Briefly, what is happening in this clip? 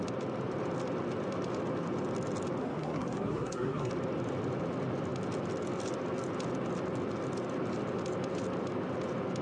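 Steady cabin noise of a Chevrolet Spark cruising on a highway: tyre and wind noise with the engine's drone underneath.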